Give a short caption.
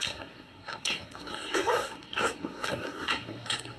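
A man chewing and smacking his lips close to a lapel microphone as he eats rice and raw vegetables by hand: a dense, irregular run of short wet mouth clicks and crunches.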